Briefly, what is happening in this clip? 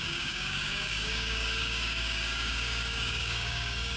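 Diesel engine of a front loader working, heard from inside the cab, its pitch rising and falling again and again as the bale grab lifts and carries a wrapped hay bale.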